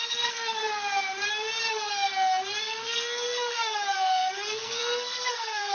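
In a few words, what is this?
router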